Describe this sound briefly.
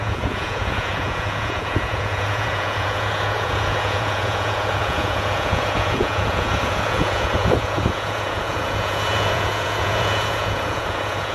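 Steady hum of a running machine, with a constant low tone.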